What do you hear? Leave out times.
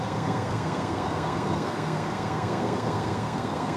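Steady, continuous rumble of motorway traffic.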